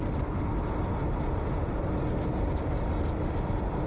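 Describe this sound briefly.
Yamaha Ténéré 700's 689 cc parallel-twin engine running steadily on the move, under a constant wash of wind and road noise.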